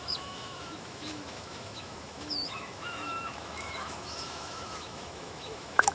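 Birds calling over a steady background hiss: short honking fowl calls and higher chirps and whistles. About six seconds in there is a single sharp click.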